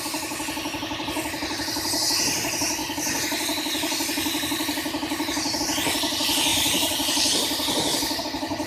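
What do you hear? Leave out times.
Air spray gun hissing in long bursts with short breaks as primer is sprayed onto a plastic bumper. Under it, the steady hum of a motor running, likely the air compressor feeding the gun.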